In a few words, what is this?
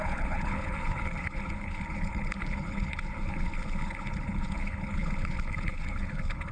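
wind noise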